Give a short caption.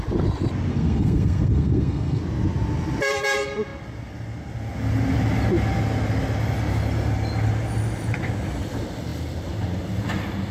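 Emergency vehicles driving past, their engines and tyres on the wet road.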